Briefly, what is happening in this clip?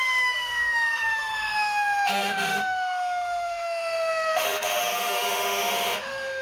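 Fire truck sirens wailing, several at once, each rising and falling slowly in pitch. Five long, steady horn blasts cut in over them.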